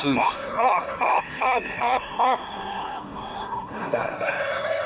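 A chicken clucking in a loud, even series of about two clucks a second, which stops about two and a half seconds in. Quieter drawn-out calls follow.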